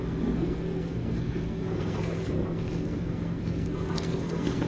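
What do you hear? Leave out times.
Boat engine running with a steady hum, under wind noise on the microphone and the wash of water.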